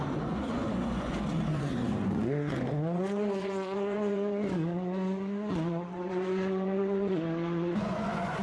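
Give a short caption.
Rally cars racing past one after another, their engines revving hard. The pitch climbs and drops with each gear change as the cars brake into corners and accelerate out.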